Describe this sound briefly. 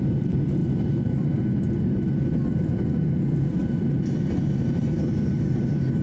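Steady cabin noise of a Boeing 737-800 airliner climbing after takeoff: jet engine and rushing airflow heard from a window seat over the wing, loud and unchanging, with a thin steady whine above it.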